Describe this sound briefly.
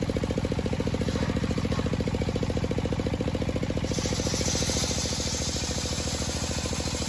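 Large circular saw blade of a homemade sawmill ripping lengthwise through a dry teak log, a steady machine drone under the continuous noise of the cut. The sound drops a little in level and changes character late on.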